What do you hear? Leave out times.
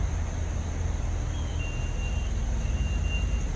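Road traffic on a main road.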